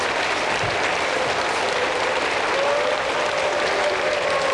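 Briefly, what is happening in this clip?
Audience applauding steadily, many hands clapping, with a faint voice underneath.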